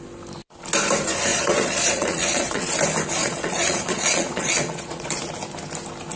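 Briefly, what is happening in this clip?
A steel spoon stirring thick, simmering curry gravy in a stainless-steel pan.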